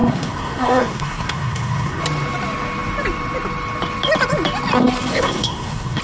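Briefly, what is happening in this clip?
Perforated stainless-steel ladle stirring onions and ginger-garlic paste in a stainless-steel pan, with many light clicks and scrapes.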